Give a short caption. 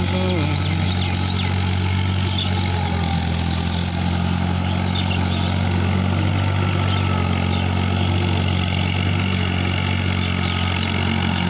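Diesel tractor engine running steadily under load as it pulls a rotary tiller through a flooded rice paddy, a constant low drone.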